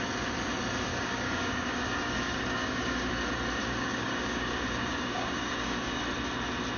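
Commercial refrigerator's hermetic compressor running with a steady hum, started through a universal start relay.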